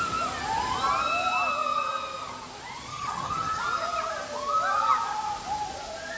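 Many people shouting and calling over one another above a steady rush and splash of water at a water park.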